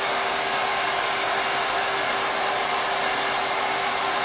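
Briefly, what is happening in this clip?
Handheld hair dryer blowing steadily as hair is dried, an even rushing hiss.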